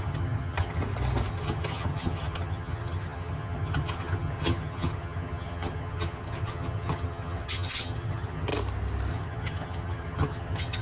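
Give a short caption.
Scissors snipping and scraping at the packaging on a cardboard box, with scattered sharp clicks and crinkles as the box is handled.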